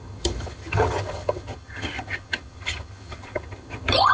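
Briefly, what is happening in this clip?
Hard plastic parts of a Licca-chan toy kitchen being handled and pushed together: irregular clicks, taps and knocks in quick clusters with pauses between, and a couple of brief squeaks from plastic rubbing.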